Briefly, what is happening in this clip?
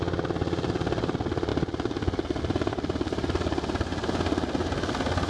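Helicopter running nearby: a steady low hum under a loud, constant rushing noise.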